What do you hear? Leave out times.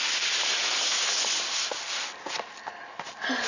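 Handling noise from small plastic toy horse figurines being moved by hand over a carpet: rustling and scuffing with scattered light taps.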